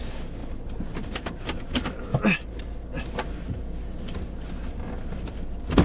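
Scattered knocks and clicks of someone working at a frozen door from inside a pickup's cab, over a steady low rumble.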